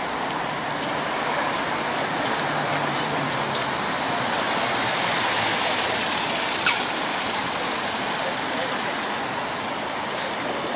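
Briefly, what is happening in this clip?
Buses running in street traffic.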